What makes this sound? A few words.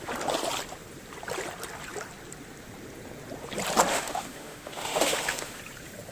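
water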